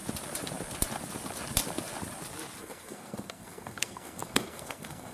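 Horses walking on a dirt trail, their hooves clopping irregularly, with a few sharper clicks standing out.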